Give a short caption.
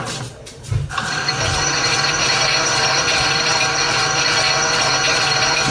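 Miele W1 front-loading washing machine running a wash, its drum motor whining as it turns the drum, with three short pauses.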